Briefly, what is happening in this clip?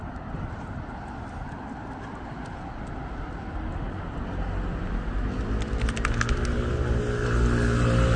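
Road traffic.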